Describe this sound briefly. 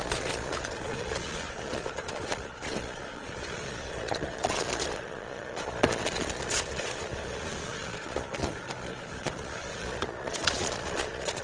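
Bobcat compact excavator's diesel engine running under load while the bucket scrapes and crunches through demolition debris, with scattered knocks and snapping wood.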